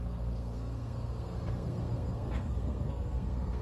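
Diesel engine of a replica cable tram running steadily as the tram passes close by. A rougher rumble swells about one to three seconds in.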